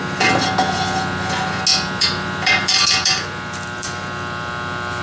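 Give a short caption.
Metallic clicks and clinks as a brass fuel valve is unscrewed by hand and lifted out of a Coleman stove's fuel tank clamped in a vise, with some rubbing early on, over a steady electrical hum.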